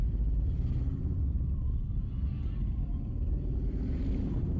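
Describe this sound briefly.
Motorcycle engines rumbling as a group of touring motorcycles rides past close by, with louder swells as individual bikes go by.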